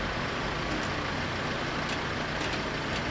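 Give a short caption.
Steady hum of cars idling and street traffic while the level-crossing barriers are down.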